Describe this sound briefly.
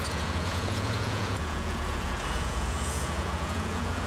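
Heavy diesel engines of a dump truck and a bulldozer running, the engine note rising and falling in pitch several times over a steady low drone.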